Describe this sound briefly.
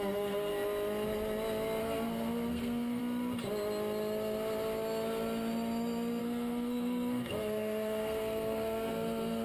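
Renault Clio Cup race car's four-cylinder engine heard from inside the cockpit at full racing pace.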